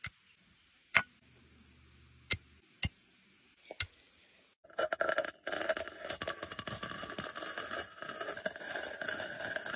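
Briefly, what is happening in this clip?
Apple snail eggs being crushed.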